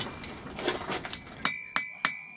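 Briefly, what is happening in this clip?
Hand hammer striking an iron rod on a steel anvil.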